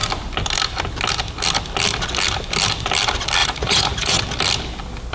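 Hand socket ratchet clicking rapidly and evenly, about three to four clicks a second, as it backs out the brake master cylinder bolts; the clicking breaks off briefly near the end, then resumes.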